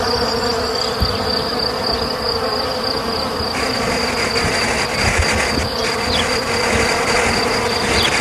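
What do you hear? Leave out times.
Bees buzzing.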